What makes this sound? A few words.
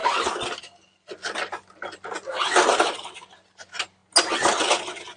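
lawn mower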